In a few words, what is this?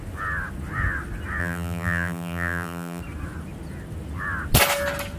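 air rifle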